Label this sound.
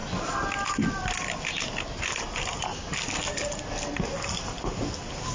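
rooster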